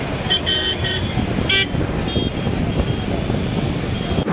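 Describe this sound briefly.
Road traffic of cars and motorbikes driving past.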